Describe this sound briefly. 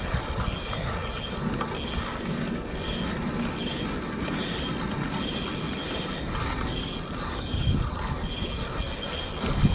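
Spinning reel being cranked steadily to reel in a hooked carp, its gears whirring with a high note that pulses with each turn of the handle.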